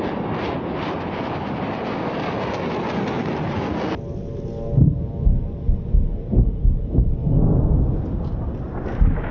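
Loud rushing roar of rockets launching, cut off abruptly about halfway through. It is followed by a string of deep explosion booms with rumble from strikes on the city.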